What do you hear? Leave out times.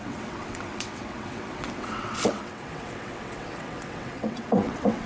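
Pipe clamp being set and tightened against a wooden furniture leg to hold a freshly glued joint.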